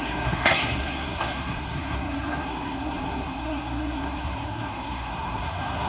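Steady low mechanical rumble with a constant hum, broken by a sharp click just under a second in and another near the end.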